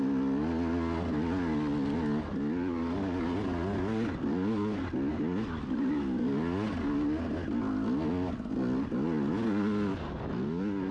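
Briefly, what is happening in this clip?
Enduro dirt bike engine running hard under load up a steep, rough track, its revs rising and falling continuously as the throttle is worked, heard from the rider's own seat.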